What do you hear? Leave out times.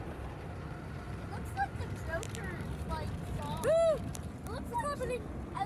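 Automatic car wash brushes and water spray heard from inside the car as a steady low rush over the bodywork, with short excited voice calls over it.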